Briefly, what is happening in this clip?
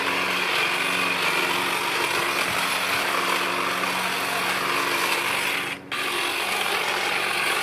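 Black+Decker GTC18504PC 18V cordless hedge trimmer running steadily, its motor driving the reciprocating blades as they cut through a leafy hedge.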